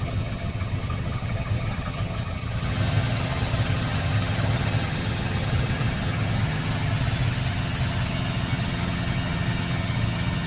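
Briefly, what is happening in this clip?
1969 Corvette's 350 Chevy small-block V8 running at idle.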